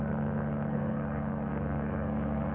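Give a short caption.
Two-stroke Rotax 503 engine and propeller of an Excalibur light aircraft in level flight, running at a steady cruise power as a loud, even drone.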